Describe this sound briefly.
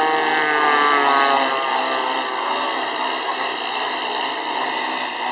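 Engines of several RC model aeroplanes buzzing overhead, their pitch rising and falling as the throttles are worked.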